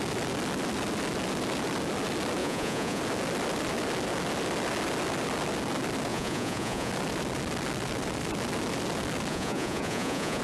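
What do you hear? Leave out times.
De Havilland Tiger Moth biplane in flight: a loud, steady roar of rushing air and engine, with heavy wind buffeting on the microphone.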